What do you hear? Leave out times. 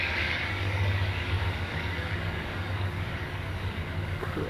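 Amtrak passenger train's stainless-steel cars passing close by, wheels running on the rails with a continuous rush of noise that eases off slowly as the train draws away.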